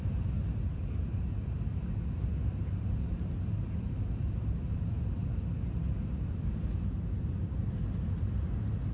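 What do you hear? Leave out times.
Steady low rumble of an E5 series Shinkansen bullet train, heard inside the passenger cabin while running at about 315 km/h.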